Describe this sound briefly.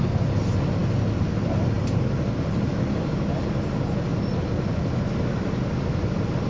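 Caterpillar C13 ACERT diesel engine of a 2009 NABI 40-SFW transit bus running steadily, heard from inside the bus on the move.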